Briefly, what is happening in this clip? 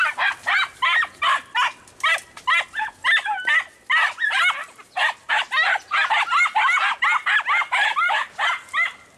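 A pack of Andalusian podencos (Podenco Andaluz hounds) gives tongue in rapid, high-pitched yelps while chasing a rabbit through thick cover.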